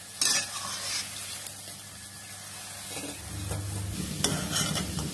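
Hot oil sizzling softly around sweet fritters deep-frying in a kadai, with a few scrapes and light clinks of a perforated steel ladle lifting them out.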